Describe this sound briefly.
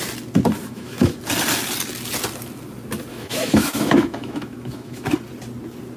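Plastic shrink-wrap crinkling as a sealed card box is unwrapped and handled, with several light knocks of the box on the tabletop.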